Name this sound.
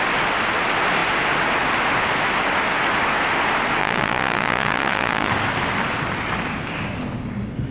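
applause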